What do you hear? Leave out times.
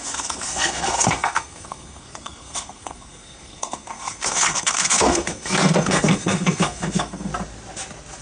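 Metal hand tools and small workpieces clinking, knocking and being set down on a workbench, in scattered sharp knocks, with quieter scraping and rubbing between them.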